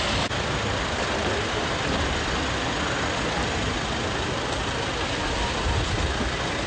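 Street ambience: a steady rumble of traffic and vehicle engines, with one sharp knock about two seconds in.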